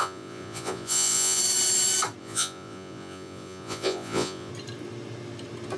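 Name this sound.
power driver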